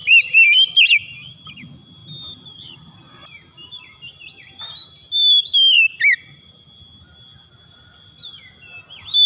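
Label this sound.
magpie-robin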